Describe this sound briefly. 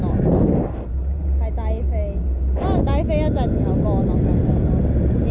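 Steady rumbling wind rushing over a camera microphone during a tandem paraglider flight, with a person's voice breaking through in short stretches.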